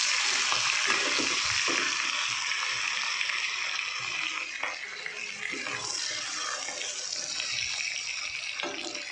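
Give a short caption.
Stuffed gourd pieces sizzling in hot oil in a kadhai, turned now and then with a spatula, which adds faint scrapes.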